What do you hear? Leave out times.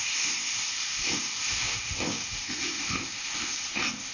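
Chopped ivy gourd, onion and tomato sizzling in oil in a metal kadai.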